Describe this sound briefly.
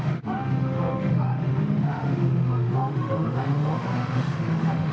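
Several banger racing cars' engines running and revving hard together, with tyres skidding on the loose track surface. A crowd's voices are mixed in.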